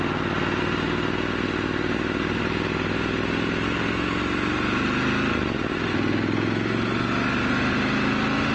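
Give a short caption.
Triumph Scrambler 1200 XC's parallel-twin engine under way in traffic, rising in pitch as it accelerates and dropping at each gear change, several times over.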